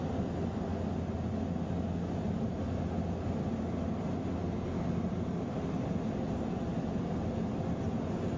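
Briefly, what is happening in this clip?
Steady, loud drone of a single-engine Cessna light aircraft's piston engine and propeller, heard from inside the cabin in level cruise, with a constant low hum underneath.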